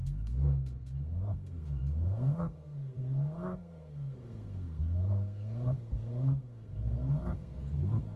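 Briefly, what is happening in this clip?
Kia Stinger GT's 3.3-litre twin-turbo V6 breathing through a Kinney's Street Demon performance exhaust, free-revved from idle again and again: each blip rises sharply in pitch and drops back.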